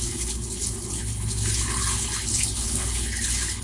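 Kitchen sink faucet running steadily while soapy hands are rinsed under the stream.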